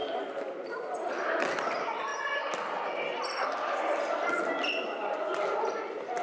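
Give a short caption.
Children playing indoor football on a sports-hall floor: the ball being kicked and bouncing, short high squeaks of shoes on the floor, and voices of players and spectators calling, all with hall echo.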